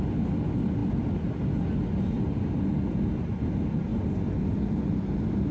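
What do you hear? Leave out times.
Passenger jet cabin noise: a steady rumble of engines and rushing air with a low steady hum, heard from a window seat in the climb.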